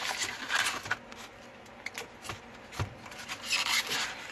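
Cables and a power adapter being pulled out of a styrofoam packaging insert: irregular rubbing and scraping against the foam, with a few light knocks.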